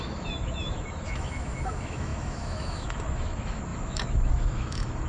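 Lakeside ambience at dawn: insects trilling steadily at a high pitch, with a few short bird chirps in the first couple of seconds and two sharp clicks about four and five seconds in, over a low rumble.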